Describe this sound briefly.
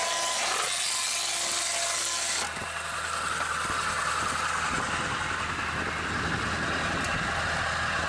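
Board edger's saw blades ripping through a wooden board with a high whine.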